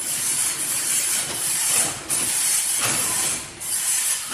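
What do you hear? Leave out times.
Sawmill machinery running with a steady hiss and rumble, broken by frequent clanks and knocks.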